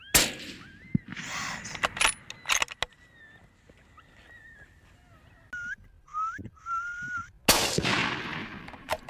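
Two loud rifle shots, one about half a second in and one near eight seconds in, each with a long echoing tail. Sharper, shorter cracks and knocks come between and after them. Three short whistles, the first two rising, sound just before the second shot.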